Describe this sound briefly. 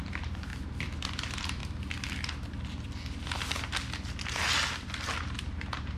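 Plastic wrapping crinkling and rustling as a reverse-osmosis membrane element is pulled out of its bag.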